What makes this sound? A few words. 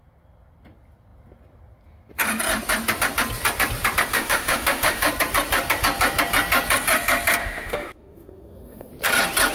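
tractor engine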